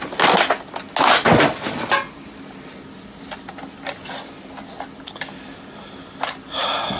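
Plastic blister packaging crackling in two loud, short bursts as a plastic toy is handled, followed by a few faint clicks of hard plastic toy parts turned in the hands and a short soft hiss near the end.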